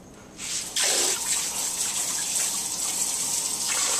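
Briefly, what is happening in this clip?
Kitchen tap running into a sink.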